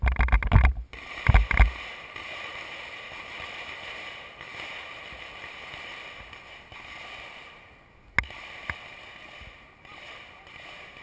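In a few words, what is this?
wind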